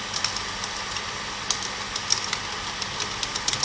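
Computer keyboard keys clicking as a line of text is typed: irregular keystrokes that come thicker in the second half. A steady background hum runs underneath.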